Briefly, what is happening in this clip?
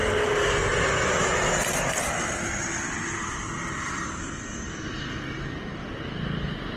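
Jet airliner engines passing low on landing approach.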